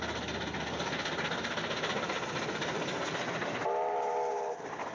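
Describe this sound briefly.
Steam locomotive 3801 running past with its passenger train.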